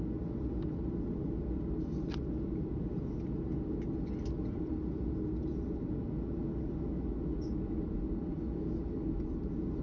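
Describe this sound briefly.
Steady low rumble of a Boeing 737-800's CFM56 engines and airframe heard inside the passenger cabin, with a few light clicks.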